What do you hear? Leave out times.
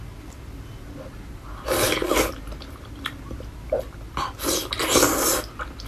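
Close-miked chewing and mouth sounds of someone eating soft, glazed braised pork belly by hand: irregular smacks and clicks.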